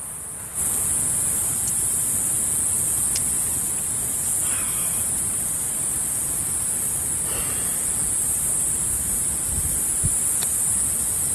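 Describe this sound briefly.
Insect chorus.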